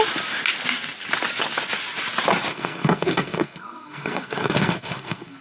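A short held vocal note, then paper crinkling and rustling with scattered taps and clicks as a sheet of paper and the phone are handled close to the microphone.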